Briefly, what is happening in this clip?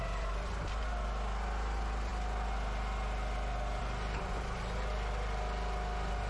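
Small gasoline engine of a ride-on lawn roller running steadily under load as the roller is driven.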